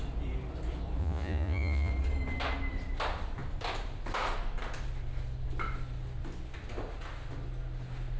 lisbon, campo dos martires - garage soundwalk
kind of vertical soundwalk over 3 stories from ground level in the park to the underground garage levels. i forgot to switch of my phone, so at about 45sec the mobile disturbs the recording. i have left it in because it indicates also the change of network cells, while changing the city layers.